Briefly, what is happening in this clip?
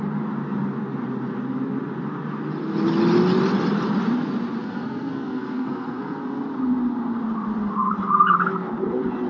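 Ferrari SF90 Stradale's twin-turbo V8 driven hard, its pitch rising and falling over and over as the car speeds up and slows. A few brief high squeals come through along the way.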